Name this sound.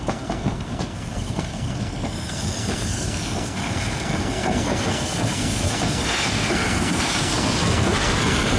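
steam train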